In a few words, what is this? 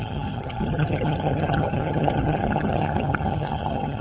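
scuba bubbles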